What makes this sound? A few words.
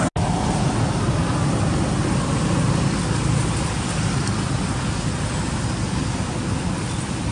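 ambient noise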